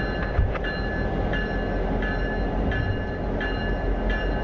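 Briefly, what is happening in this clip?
EMD F-unit diesel locomotives running while switching, their engines giving a steady low rumble. Over it the locomotive bell rings continuously in a steady rhythm.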